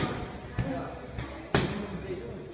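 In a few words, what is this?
punch impact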